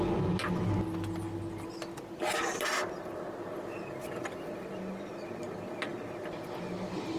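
Handling noises from a hatchet and a white block being moved on a wooden workbench: a sharp knock about half a second in, a brief scraping rustle around two and a half seconds in, and a lighter click later, over a faint steady hum.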